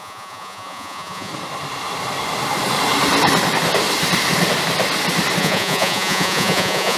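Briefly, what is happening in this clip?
Passenger train passing close on the nearest track.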